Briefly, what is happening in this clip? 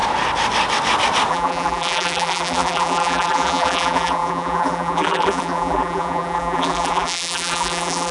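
Detailing brush scrubbing a foam-covered alloy wheel and tyre: steady wet rubbing.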